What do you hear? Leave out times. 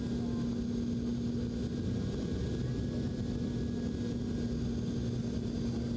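Loud, steady cabin drone of a Boeing 717-200 descending on approach, heard right beside its tail-mounted Rolls-Royce BR715 turbofan, with a steady low hum running through it.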